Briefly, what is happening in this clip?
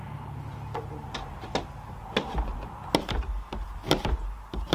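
Chef's knife slicing yellow squash and zucchini on a plastic cutting board.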